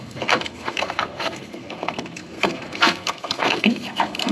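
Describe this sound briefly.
Gloved hand handling wiring at a refrigerator condenser fan relay, pulling push-on wire connectors off its terminals: irregular small clicks, taps and rustles of wires and plastic.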